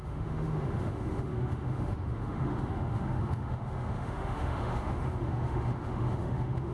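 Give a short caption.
A car driving at freeway speed, heard from inside the cabin: steady road and engine rumble.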